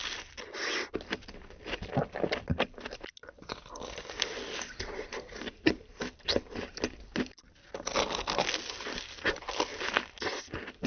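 Close-miked eating: bites and chewing of cream-filled dacquoise sandwich cookies and a chocolate-coated cake, with crisp crackly crunching from the meringue shells. The sound breaks off briefly twice.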